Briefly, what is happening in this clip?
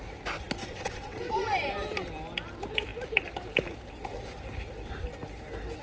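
Sharp knocks of a tennis ball on a clay court, racket strikes and bounces.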